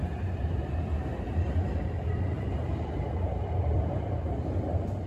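Beijing Subway Line 8 train running alongside the platform behind the platform screen doors: a steady, loud low rumble with a faint high whine above it.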